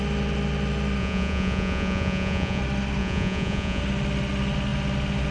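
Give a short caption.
An engine running steadily at an even speed, with a constant low hum and no revving.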